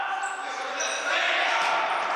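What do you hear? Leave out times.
A futsal ball being kicked and bouncing on a wooden sports-hall floor, echoing in the large hall.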